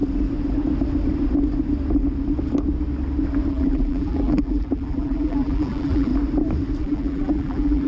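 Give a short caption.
Steady rumble with a constant low hum from a bicycle ride on city pavement, picked up by a bike-mounted camera. Scattered small knocks and clicks.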